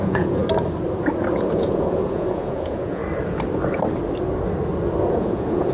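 Water sloshing and dripping in a plastic tub as a hand dips in, then a wet Mora knife blade being wiped clean of stone grit, with a few light clicks of handling and one sharper click about three and a half seconds in.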